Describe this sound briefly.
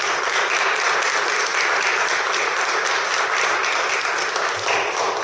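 Audience applauding.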